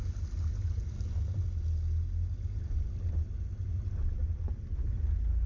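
Off-road vehicle crawling up a rocky dirt trail: a steady low rumble from the engine and drivetrain, with faint scattered ticks of tyres rolling over loose rock.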